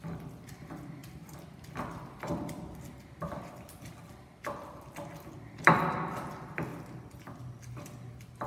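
Stone pestle knocking and grinding in a volcanic-stone molcajete, crushing chiles into salsa: irregular knocks about once a second, the loudest about five and a half seconds in.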